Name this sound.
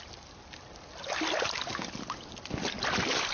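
footsteps in water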